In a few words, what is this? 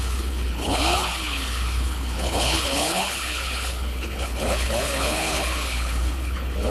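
chainsaw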